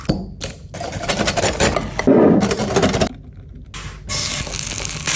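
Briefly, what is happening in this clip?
Kitchen food-prep sounds in quick succession: stirring and tapping in a bowl, short knocks and clinks, and an egg being cracked.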